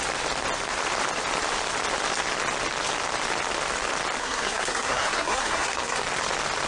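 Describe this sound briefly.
Steady rain falling, a dense, even hiss with no breaks.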